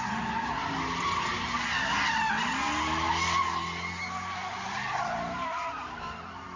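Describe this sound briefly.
Cars doing donuts on asphalt: the tires squeal in a sustained, wavering screech while the engine revs up and down.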